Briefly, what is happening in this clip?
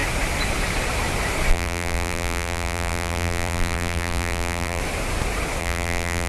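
A steady, loud hiss of noise covers everything.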